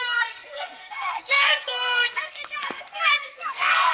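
A group of children's voices: high-pitched excited calls and chatter, loudest about one and a half seconds in.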